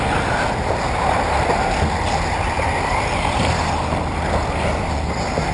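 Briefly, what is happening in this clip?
1/8-scale electric RC off-road buggies racing round the track, their motors whining up and down as they accelerate and brake, over a steady outdoor noise.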